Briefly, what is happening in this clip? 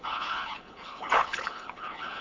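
A flock of geese honking.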